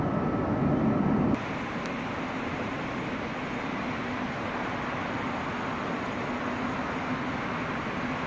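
Steady rumble and hum of a station train hall as a TGV high-speed train rolls slowly along the platform. The level drops abruptly about a second in, leaving an even, lower hum.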